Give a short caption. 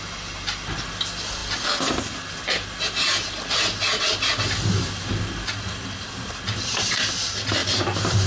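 Metal tailstock of a small hand-built lathe being adjusted and slid along the bed's slideways on its newly fitted gibs: scraping and rubbing of metal on metal.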